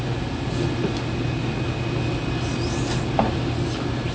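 A fleshing blade scraping fat and membrane off a muskrat pelt stretched on a wooden board, in a series of short uneven strokes, over a steady low hum.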